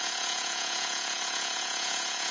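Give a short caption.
Xiaomi portable electric air compressor running with a steady, even hum as it pumps up a bicycle tyre toward its 30 PSI preset.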